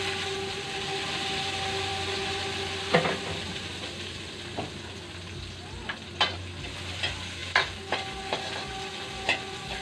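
Chopped aromatics dropped into hot oil in a steel wok, sizzling, then a metal spatula stirring and clinking against the wok, sharp ticks about once a second from around five and a half seconds in.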